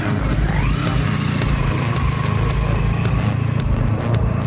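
Motorcycle-and-sidecar engine pulling away: the pitch rises during the first second, then the engine runs steadily under load. Scattered sharp ticks sit over it.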